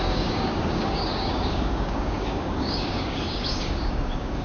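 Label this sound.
bird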